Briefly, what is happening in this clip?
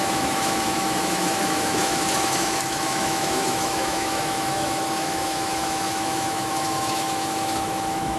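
Knuth StarChip 450 CNC lathe turning a metal workpiece under high-pressure coolant.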